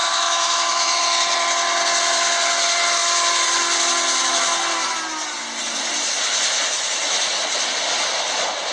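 Southern Pacific 4449, a GS-4 4-8-4 steam locomotive, sounding its whistle, a chord of several tones held for about six seconds that sags in pitch as it ends. A dense rushing noise of the passing train and its cars carries on after the whistle stops.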